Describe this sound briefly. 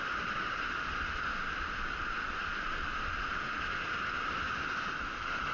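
Steady rushing of churning whitewater on a river standing wave.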